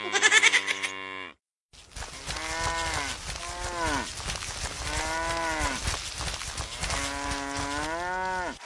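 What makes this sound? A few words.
cow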